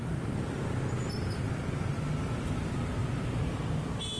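Slow, congested street traffic: a steady low rumble of tour coach and motorbike engines. A short shrill tone sounds about four seconds in.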